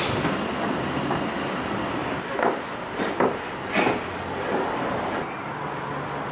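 Construction site noise: a diesel machine engine running steadily, with three short, sharp metal scrapes and clanks about two and a half to four seconds in.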